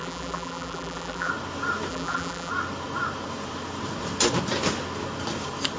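A faint run of five short, evenly spaced calls, then, about four seconds in, a brief burst of rustling and clicks as kittens scramble on a fleece blanket on a lap.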